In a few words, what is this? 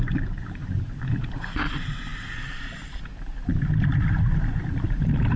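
underwater water noise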